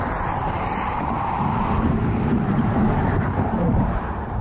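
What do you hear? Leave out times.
Interstate highway traffic.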